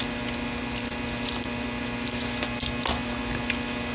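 Small metal parts of a Gilbert HO locomotive's reverse mechanism clicking and clinking lightly as the unit is worked loose from the frame by hand: a handful of scattered clicks, the sharpest about three seconds in. A faint steady low hum runs underneath.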